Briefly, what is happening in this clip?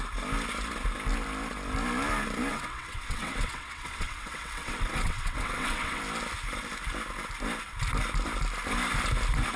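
KTM enduro motorcycle ridden through deep mud and puddles: the engine running and revving, with water and mud splashing and frequent knocks and thumps from the rough track.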